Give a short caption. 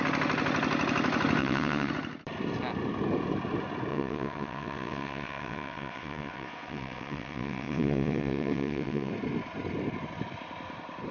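Two-wheel walking tractor's single-cylinder diesel engine running steadily under load with a fast, even pulsing beat as it pulls a loaded trailer through mud and water.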